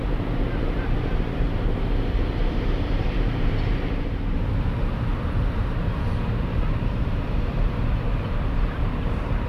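Large passenger ferry's engines running, a steady low drone with an even hum. One of the hum tones drops out about halfway through.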